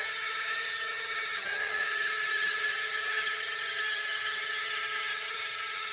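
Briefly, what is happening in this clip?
Small electric motors of a toy remote-control excavator whining steadily as the arm and bucket work.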